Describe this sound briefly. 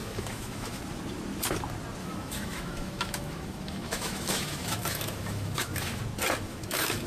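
Scattered light taps, clicks and short scrapes of a mason's hand tools working on brick and mortar.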